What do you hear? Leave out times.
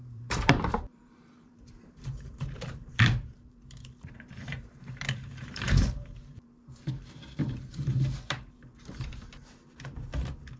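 Plastic RC car chassis and suspension parts being handled and set down on a workbench: irregular clicks, rattles and knocks, with a few louder thunks. A faint steady hum sits underneath.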